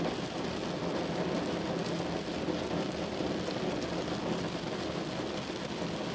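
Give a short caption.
Heavy rain falling steadily on a car.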